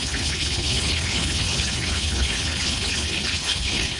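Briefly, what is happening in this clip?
Chicken frying in a cast iron skillet: a steady sizzle with fine crackling pops.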